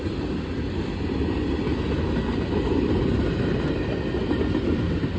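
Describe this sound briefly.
CSX mixed freight train cars rolling past, their wheels running steadily on the rails with a continuous rumble.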